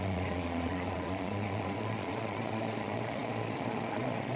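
A large wok of oil deep-frying batter-coated food over a gas burner: a steady sizzle and burner roar, with a low hum that fades about two seconds in.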